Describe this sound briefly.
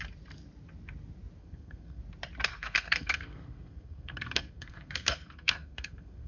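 Diecast metal model cars being handled: irregular clusters of small clicks and taps as their doors are opened and snapped shut and the cars are turned in the hands.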